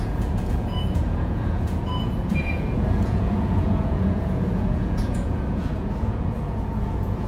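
Scania K230UB city bus under way, heard from inside the passenger cabin: the steady rumble of its rear-mounted nine-litre five-cylinder diesel and road noise, with occasional light rattles and clicks.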